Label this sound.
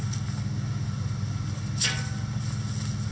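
chicken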